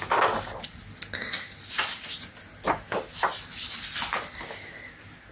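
Loose book pages being moved and shuffled by hand: quiet paper rustling, with several brief swishes and slides of sheets over one another.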